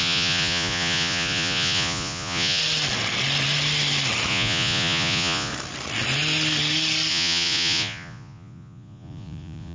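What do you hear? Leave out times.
Cordless battery grass trimmer spinning plastic trimmer line through grass: a motor whine with a hissing swish of line on grass. The motor is run in spells, spinning up and winding down.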